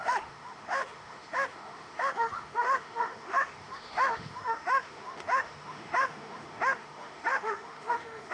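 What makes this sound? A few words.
dog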